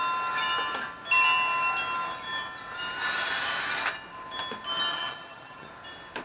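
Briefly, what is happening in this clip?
Wind chimes ringing, several tones overlapping and fading at different moments.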